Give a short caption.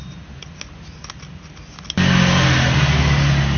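A steady low motor-like rumble in the background, with light scraping and a few sharp metal clicks from a hobby knife working on a phone's metal midframe.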